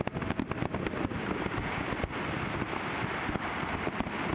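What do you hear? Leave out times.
Fireworks display: aerial shells bursting and crackling in a dense, continuous barrage, the reports so rapid that they run together with no pause.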